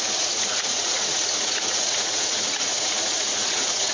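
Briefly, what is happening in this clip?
Ryobi small offset printing press running at a steady pace, its rollers and sheet feeder making a continuous, even mechanical noise with no pauses.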